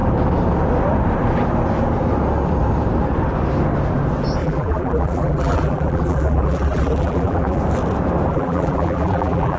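Steady city street background: a low hum of traffic and idling vehicles, a little stronger in the middle, with one sharp click near the end.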